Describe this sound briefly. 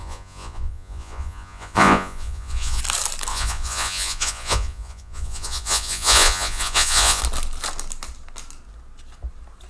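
A 2019-20 Upper Deck Series 2 hockey card box and its foil packs being torn open and handled: irregular tearing and crinkling of cardboard and wrappers.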